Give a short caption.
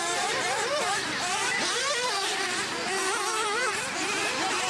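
Several 1/8-scale off-road RC buggies racing, their motors revving up and down in overlapping rising and falling whines.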